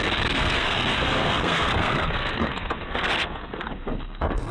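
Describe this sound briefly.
Loud rushing noise of wind and a moving vehicle.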